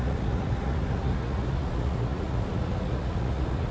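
Steady flight-deck noise of a Boeing 737NG in flight on final approach in landing configuration: a constant low rumble of air rushing past the airframe, with a hiss over it.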